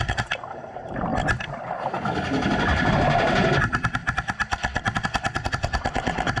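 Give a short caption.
BR45 hydraulic jackhammer hammering underwater in a rapid, steady stream of blows as it chips concrete.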